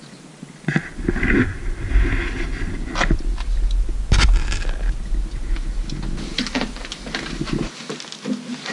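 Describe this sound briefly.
Footsteps and scrambling over stone and brick rubble: grit crunching and scraping underfoot, with several sharp knocks.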